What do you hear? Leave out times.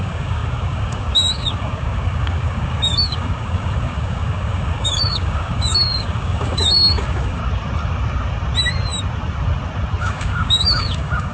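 Ring-billed gulls calling while they squabble over food: short, high-pitched calls repeated in quick clusters, over a steady low rumble.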